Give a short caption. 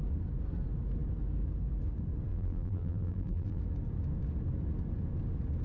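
Airbus A320-232 cabin noise on the takeoff roll: its IAE V2500 engines running at takeoff thrust and the aircraft rolling down the runway make a loud, steady, heavy low rumble, with a faint steady whine above it.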